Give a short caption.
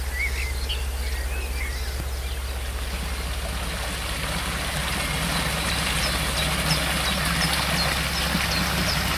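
Birds chirping and calling over a steady low rumble.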